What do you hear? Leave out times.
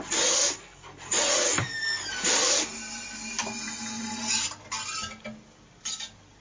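Hand suction pump drawing petrol out of a small Briggs & Stratton engine's fuel tank.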